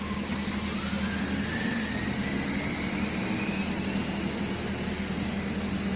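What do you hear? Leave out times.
Garbage truck engine running steadily at low speed while rolling through a wheel wash, over the hiss of water jets spraying its wheels and undercarriage.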